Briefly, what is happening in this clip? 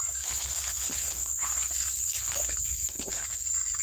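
Footsteps splashing and squelching through shallow swamp water and mud, with brush rustling as a person pushes through undergrowth, irregular steps throughout. Behind them runs a steady high-pitched drone of crickets or other insects.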